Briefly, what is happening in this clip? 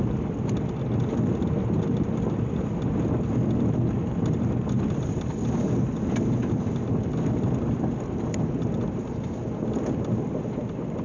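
Vehicle tyres rolling over a gravel road: a steady low rumble with a scatter of small crunches and pops from the stones.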